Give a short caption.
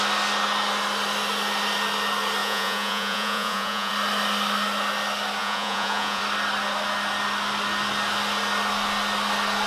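Wild Badger 20-volt brushless cordless leaf blower running with a steady motor whine and rushing air.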